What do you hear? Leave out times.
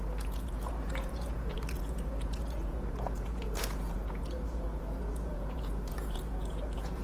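Close-miked chewing and biting of cereal-coated fried chicken, with many small scattered crunches and clicks over a steady low hum.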